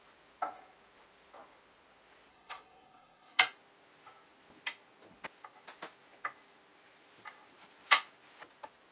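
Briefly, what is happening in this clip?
Small cherry-branch wood slices being set down one at a time on a wooden slab.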